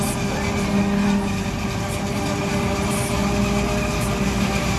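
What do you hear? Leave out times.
Heavy vehicle engine running steadily, a constant drone with no change in speed.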